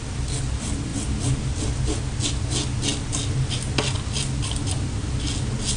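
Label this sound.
safety razor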